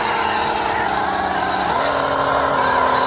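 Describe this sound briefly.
Electric motors and gearboxes of mini-scale RC crawler trucks whining as they drive through mud, the pitch stepping up and down as the throttle is eased on and off.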